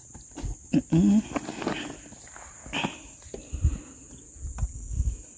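Crickets chirring in a steady high drone. A few soft knocks and a brief murmur of a voice come about a second in, with another knock about three seconds in.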